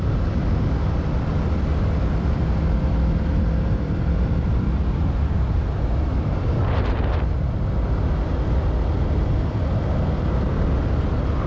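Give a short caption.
A 2020 Kawasaki Z650's parallel-twin engine running under way, its note holding steady with a few small rises and falls in pitch, over constant wind rush on the microphone.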